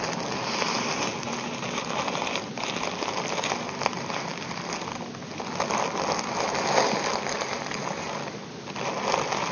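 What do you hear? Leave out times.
Fingertips rubbing and crinkling tissue paper: a faint, continuous crackly rustle, with a few brief pauses.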